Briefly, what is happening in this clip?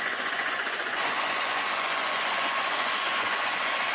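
CMV-22B Osprey's twin turboshaft engines and proprotors running, a loud steady rush of rotor and engine noise.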